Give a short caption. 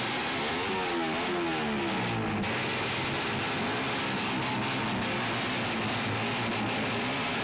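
Drag-racing motorcycle engines running and revving, their pitch repeatedly rising and falling.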